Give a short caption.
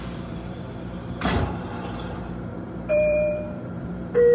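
Steady hum of an M7 commuter railcar heard from inside its restroom.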